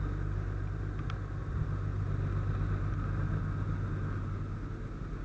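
Fire truck's diesel engine idling with a steady low hum and a faint whine above it, slowly growing fainter as the listener moves away from the truck.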